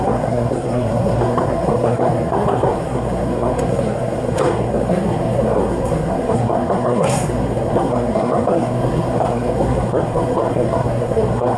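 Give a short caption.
Steady hum of kitchen machinery under irregular small clicks and taps as raw beef is threaded onto bamboo skewers over a metal tray.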